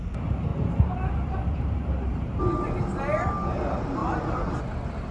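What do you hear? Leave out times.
A steady low rumble with people talking indistinctly.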